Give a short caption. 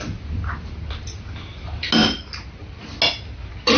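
Metal spoons clinking and scraping against ceramic bowls and a metal tray during a meal: scattered sharp clinks.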